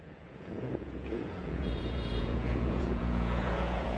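A motor vehicle's engine running steadily, a deep rumble that grows louder from about one and a half seconds in as it comes close along the road.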